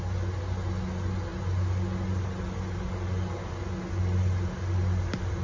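A golf club strikes through the sand and ball in a greenside bunker: one sharp click near the end. Under it runs a steady low drone, like an engine running.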